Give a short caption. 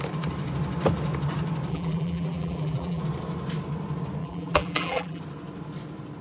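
Plastic food containers knocking and clicking against a refrigerator's shelf as a container of raw pork is set inside, over the steady low hum of the open refrigerator.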